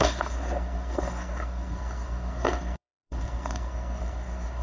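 A tarot deck being handled: a few light clicks and taps, two close together at the start and one more before the middle, over a low steady hum. The sound cuts out completely for a moment about three seconds in.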